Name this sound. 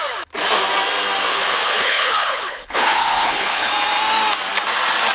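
chainsaw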